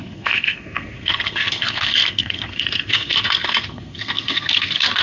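Plastic TrackMaster toy train coaches being handled and shifted about, giving quick, irregular light clicks and rattles of plastic against plastic, with a short pause about four seconds in.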